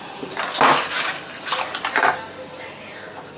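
A sharp clack of a hard object knocked or set down on a table about half a second in, followed by short scraping and rustling handling noises.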